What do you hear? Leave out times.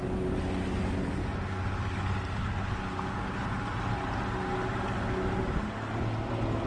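A small fishing boat's motor running under way.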